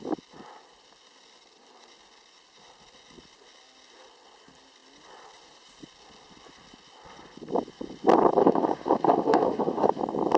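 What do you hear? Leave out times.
People's voices talking.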